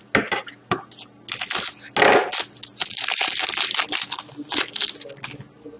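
Foil wrapper of a hockey trading-card pack being torn open and crumpled by hand: a run of sharp crackling rustles, loudest about two seconds in, dying away over the last second.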